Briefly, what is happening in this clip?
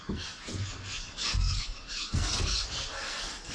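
Rubber foam floor matting being handled and pressed into place on silicone.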